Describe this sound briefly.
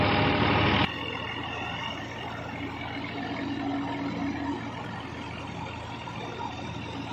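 Massey Ferguson tractor engine and the thresher it drives through its PTO shaft running steadily, a low engine hum under a whirring mechanical din.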